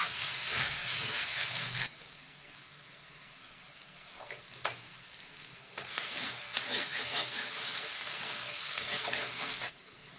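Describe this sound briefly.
Ground green pea masala sizzling as it fries in oil in a kadhai, with a metal spatula scraping and stirring it against the pan; the mix is being cooked until its moisture dries off.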